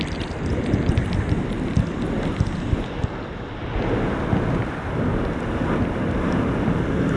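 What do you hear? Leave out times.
Ocean surf breaking against shoreline rocks and washing across a concrete walkway, with spray and wind buffeting the microphone.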